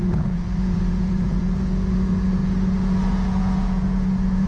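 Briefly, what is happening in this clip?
Ferrari 458 Italia's V8 engine holding a steady drone at constant cruising speed, heard from inside the cabin, with road and wind noise beneath it.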